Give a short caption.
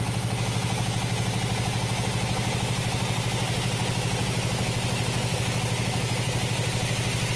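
Sawmill's stationary engine running steadily at idle, with a fast, even low chug.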